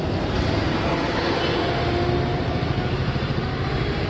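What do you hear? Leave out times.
Heavy road traffic with a low, steady rumble of engines.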